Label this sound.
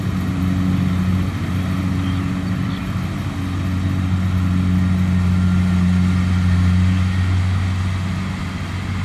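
combine harvester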